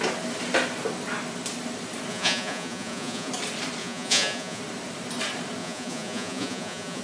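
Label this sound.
objects tapping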